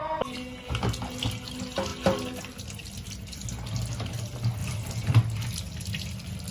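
Water running from a tap into a sink, with scattered knocks and clinks of kitchenware.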